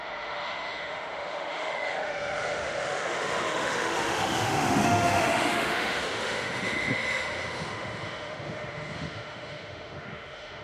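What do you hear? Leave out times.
Light propeller aircraft making a low flyby.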